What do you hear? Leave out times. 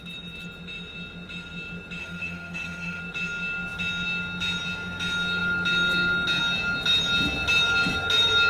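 Railroad crossing bell ringing steadily while an EMD GP38-2 diesel locomotive rolls past with its 16-cylinder prime mover running.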